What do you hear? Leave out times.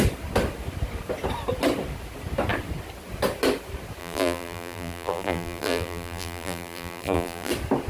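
Wooden chess pieces set down hard on the board and chess clock buttons pressed in quick alternation during a fast blitz game: an irregular string of sharp clicks and knocks, often two close together.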